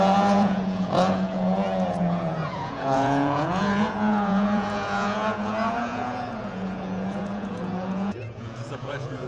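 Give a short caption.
Rally car engine approaching at speed and passing close by, revving up and dropping back repeatedly through gear changes.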